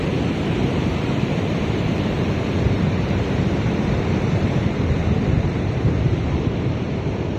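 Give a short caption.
Steady rush of river water tumbling over a low weir, a constant even roar of white water.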